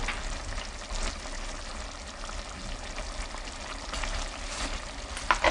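Ground beef and tomato sauce sizzling and crackling faintly in a pot on a gas burner, with a couple of light clicks near the end.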